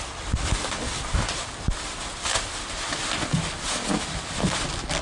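German shorthaired pointer puppies play-fighting on a dog bed: scuffling and soft thumps of bodies and paws, the loudest about half a second and two seconds in, with crinkles from a black plastic trash bag they are tussling over.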